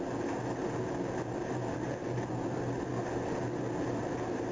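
DB class 41 steam locomotive 41 360 standing, giving off a loud, steady hum and hiss.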